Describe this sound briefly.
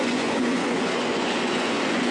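Polish ED72 electric multiple unit arriving along the platform.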